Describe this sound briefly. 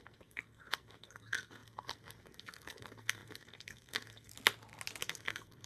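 A person chewing roasted pig head (lechon) meat and skin close to the microphone: irregular crunches and wet chewing.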